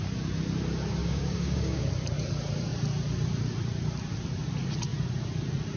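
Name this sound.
vehicle engine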